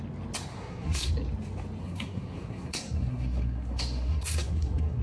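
Close-miked chewing of chicken adobo with the mouth closed: irregular wet clicks and smacks, about one or two a second, over a low steady hum.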